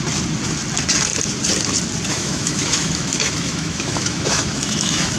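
Dry fallen leaves crackling and rustling as monkeys move on them: a handful of short, sharp crackles at irregular moments over a steady low rumble.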